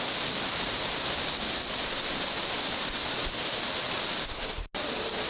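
Continuous splashing and churning of pool water as several people run and drive their arms through it. The sound cuts out for an instant about four and a half seconds in.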